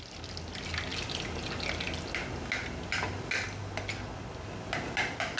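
Wet, sticky batter of corn vermicelli in palm-sugar syrup and tapioca being poured from a bowl into a plastic-lined baking pan, with a run of short wet slaps and clicks, about two a second, coming faster near the end.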